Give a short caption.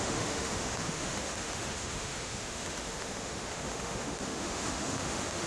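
Small waves breaking and washing up a sandy beach in a continuous surf wash, with gusts of wind knocking on the microphone.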